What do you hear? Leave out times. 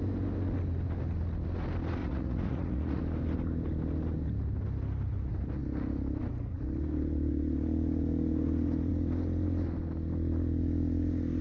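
2004 Yamaha Bear Tracker ATV's single-cylinder four-stroke engine running through an aftermarket FMF exhaust while riding, its pitch rising and falling with the throttle.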